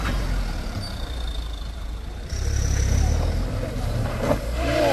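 Isuzu box truck's diesel engine running with a low, heavy rumble as it drives slowly past close by on a rough dirt road. A thin high squeal comes and goes twice. A voice calls briefly near the end.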